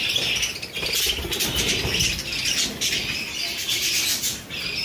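A flock of budgerigars chattering, a continuous jumble of warbles and squawks, with a few brief sharp flutters.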